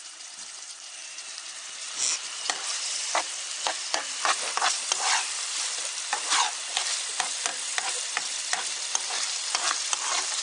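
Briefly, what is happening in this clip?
Chopped onion sizzling in oil in a frying pan over a portable gas camping stove. It starts as a faint hiss.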